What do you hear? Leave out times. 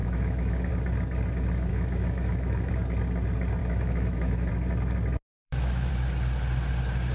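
Supercharged 2006 Ford Mustang GT's 4.6-litre three-valve V8, with long-tube headers and aftermarket camshafts, idling right after a cold start, having sat for two weeks.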